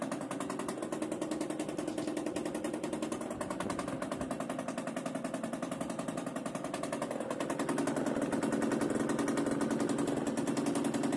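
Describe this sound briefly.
Yamaha DT125R two-stroke single-cylinder engine with a Big One expansion-chamber exhaust, running on a newly fitted unrestricted CDI. It is revved up and down several times.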